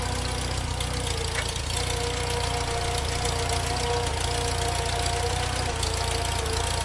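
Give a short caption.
An engine running steadily at an even speed.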